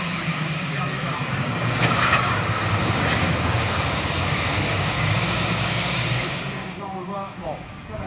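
A pack of two-stroke racing karts accelerating away together from a race start: a loud, dense, many-engined buzz that swells about two seconds in and fades away about seven seconds in.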